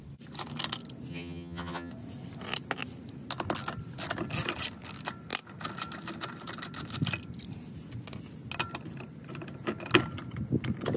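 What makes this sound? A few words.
lug nuts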